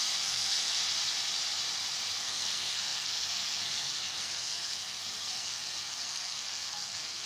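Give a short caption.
Freshly washed, wet val bean pods (hyacinth beans) tipped into a hot kadai of tomato-onion masala and sizzling.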